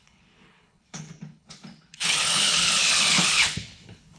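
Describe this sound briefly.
Cordless drill run against a galvanized steel duct pipe, with a few handling clicks.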